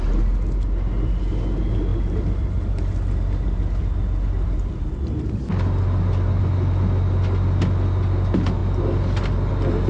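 A fishing trawler's engine running with a steady low hum. About five and a half seconds in it steps abruptly to a louder, higher hum, with scattered light knocks.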